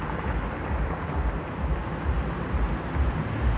Burgstraße, Giebichenstein, Halle (Saale), Deutschland - Burgstraße, Halle (Saale) - cars passing on a cracked road
Burgstraße, Halle (Saale) - cars passing on a cracked road. [I used the Hi-MD-recorder Sony MZ-NH900 with external microphone Beyerdynamic MCE 82]